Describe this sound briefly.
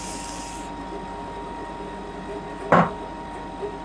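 Aerosol whipped cream can spraying.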